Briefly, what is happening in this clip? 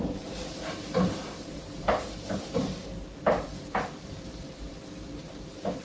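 Green beans and sausage sizzling in a frying pan as they are stirred, with a steady hiss and frequent irregular clinks and scrapes of the utensil against the pan.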